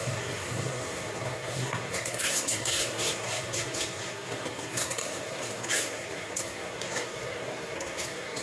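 Tap water running into a stainless-steel sink while thin plastic bags are filled and knotted shut, the plastic crinkling in a series of short crackles from about one and a half seconds in. A steady hum runs underneath.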